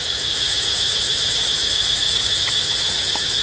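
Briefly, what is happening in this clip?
Steady, high-pitched chorus of forest insects, with a fine rapid pulsing.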